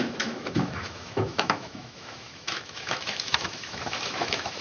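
Soft scattered footsteps and light rustling as a man walks in and sits down in an upholstered chair.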